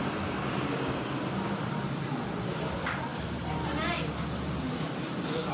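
Steady background noise like passing road traffic, with a low engine rumble through the middle and brief distant voices.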